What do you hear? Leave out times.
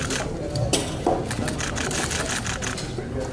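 Rapid runs of sharp clicks.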